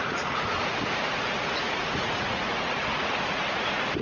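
Low, steady outdoor hiss of wind and rustling leaves, with no distinct events.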